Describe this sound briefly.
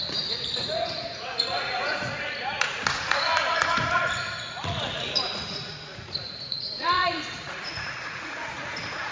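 Indoor basketball game on a hardwood court.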